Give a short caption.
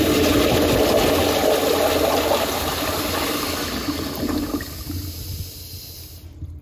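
1930s Standard Monaco vented side-spud toilet flushing hard: a few brief knocks.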